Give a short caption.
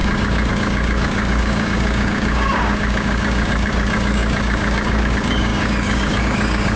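Diesel engine of an old tracked hydraulic excavator running steadily as it digs, with a constant low throb and no revving.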